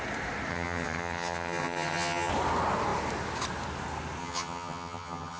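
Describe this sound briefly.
A car passing on the street.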